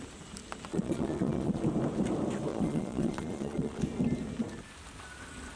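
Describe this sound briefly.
Rain falling with thunder.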